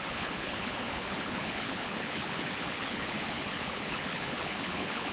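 Water cascading over rocks in a waterfall, a steady, unbroken rushing hiss.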